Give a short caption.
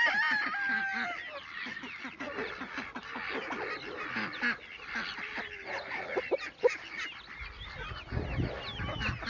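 A large free-range flock of chickens clucking and squawking without pause.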